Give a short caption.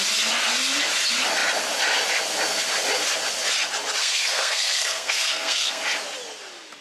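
Sin Shine handheld electric air duster running at full blast: a loud rush of air with a steady motor whine over it, blowing dust out of a computer case.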